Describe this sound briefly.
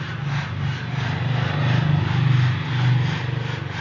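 Two-man manual crosscut saw cutting through mango wood, its teeth rasping in steady, evenly repeated strokes.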